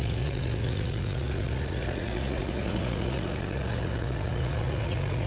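An engine idling steadily, an even low hum with no change in speed.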